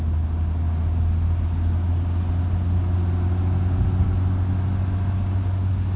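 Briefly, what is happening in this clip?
Citroën DS23 Pallas four-cylinder engine and road noise running steadily, heard from inside the cabin while driving.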